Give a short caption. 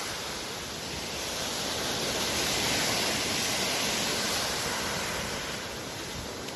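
Small sea waves breaking and washing up the sand at the shoreline.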